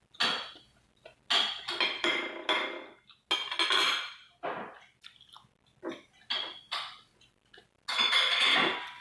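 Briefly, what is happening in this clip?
Close-up eating sounds: chewing and smacking on a mouthful of vegetables and rice, mixed with a spoon scraping and clinking on a ceramic plate. The sounds come in short, irregular bursts.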